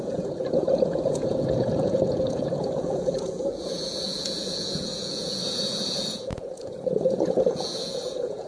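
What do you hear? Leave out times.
Scuba diver breathing through a regulator, heard underwater.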